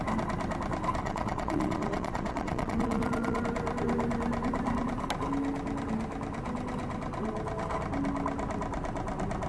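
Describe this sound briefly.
Live-steam model of Henri Giffard's airship steam engine (10 mm bore, 20 mm stroke) running fast with its large three-blade airscrew.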